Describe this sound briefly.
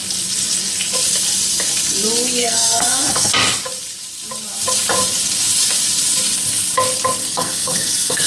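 Chicken and onion sautéing in oil in a stainless-steel pot, sizzling steadily while a wooden spatula stirs them, with frequent clicks and scrapes of the spatula against the pot.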